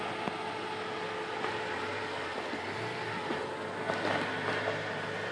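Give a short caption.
Lifted Jeep Cherokee XJ crawling slowly over rock and gravel, its engine running steadily at low revs with a steady tone over it. A few short sharp knocks and crunches from the tyres on stone.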